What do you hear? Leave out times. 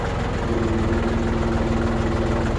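Loader tractor's engine idling steadily.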